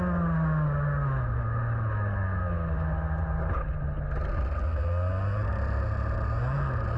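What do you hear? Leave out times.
IAME X30 125cc two-stroke kart engine running hard through a lap, its revs repeatedly climbing and falling away.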